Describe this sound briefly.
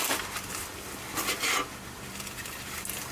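Irregular clicks, scrapes and rubbing from hands working a new rubber serpentine belt onto the engine's pulleys, with a few light metal taps.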